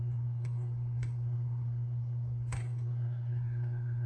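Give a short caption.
Knocks and light clicks of hands handling metal parts in a VW Beetle's air-cooled engine bay.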